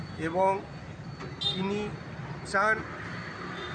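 A man's voice in short, broken fragments over steady background road-traffic noise.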